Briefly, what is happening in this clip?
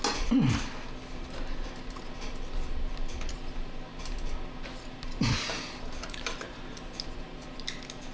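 Small clicks and rattles of a Tecumseh snowblower carburetor being twisted and worked off its fuel line by hand.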